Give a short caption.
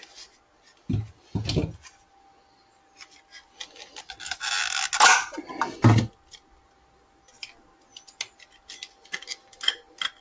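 Plastic case of a Dyson DC35 battery pack being pried apart with a flathead screwdriver. Irregular sharp cracks and snaps come as the case clips give, with knocks, thuds and scraping in between.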